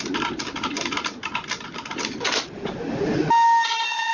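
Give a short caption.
Quick metallic clicks and rattles as a router bit is fitted and its collet tightened in a router-table plate.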